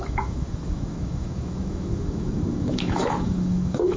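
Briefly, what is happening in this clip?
Water poured from a plastic bottle onto potted succulents, dripping onto the soil, with a few sharp crinkles and taps as the bottle and a small plastic pot are handled.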